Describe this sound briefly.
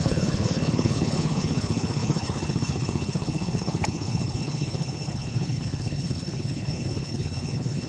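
A steady low background rumble under a thin, steady high-pitched whine.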